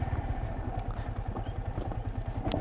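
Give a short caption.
Motorcycle engine running steadily as the bike rides along: a continuous low rumble, with a few short knocks and clatters.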